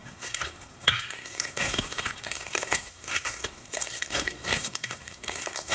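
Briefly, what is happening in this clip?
Hands kneading and squeezing a thick glittery slime, giving many small sticky clicks, pops and squishes.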